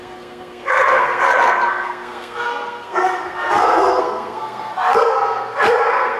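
Dogs barking and yipping in repeated bouts, starting about a second in, with a few sharp single barks near the end.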